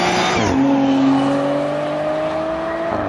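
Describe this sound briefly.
Car accelerating hard.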